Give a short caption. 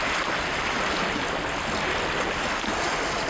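Small waves washing and splashing against shoreline rocks.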